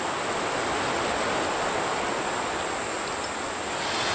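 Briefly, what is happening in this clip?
Steady high-pitched drone of insects over a soft background hiss.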